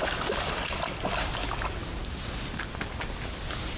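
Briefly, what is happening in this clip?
Rhodesian ridgebacks wading and splashing through shallow pond water.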